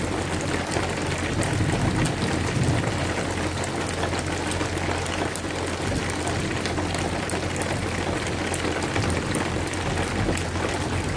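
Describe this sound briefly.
Steady rain falling.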